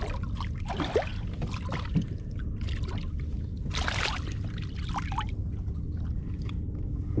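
Water sloshing around a small fishing boat over a steady low rumble, with a brief splash about three and a half seconds in.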